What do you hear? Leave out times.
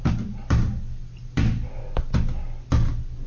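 Hard knocking.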